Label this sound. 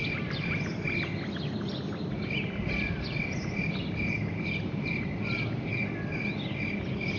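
insect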